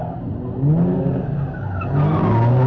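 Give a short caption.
Small hatchback rally car's engine revving hard, rising and falling again and again as it is driven between cones, with tyres squealing.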